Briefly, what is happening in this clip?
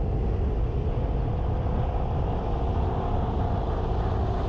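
A car driving on a paved road: steady low rumble of wind and road noise with a wavering engine hum.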